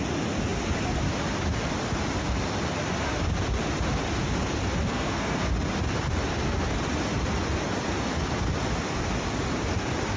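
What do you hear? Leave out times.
Small waterfall cascading over rocks into a pool: a steady, even rush of falling water.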